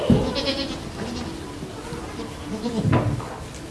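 Goats bleating in a barn pen, several calls overlapping, with a louder bleat about three seconds in.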